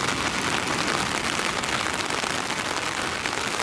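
Heavy rain falling steadily, a dense even patter of drops.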